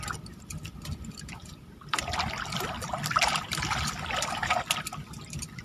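Water splashing and trickling, with many small drips and clicks, louder from about two seconds in.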